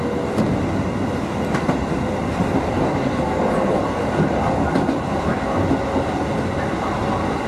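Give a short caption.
Kotoden electric train (formation 1104F) running, heard from inside the front of the car.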